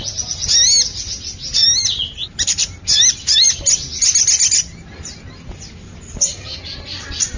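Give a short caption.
Sogon (sogok ontong sunbird) singing.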